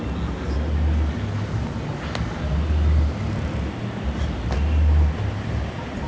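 Wind buffeting the camera's microphone in gusts, a low rumble that swells and drops every second or two.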